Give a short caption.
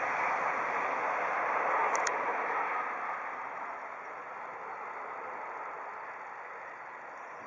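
Airbus A319-100 jet engines after touchdown.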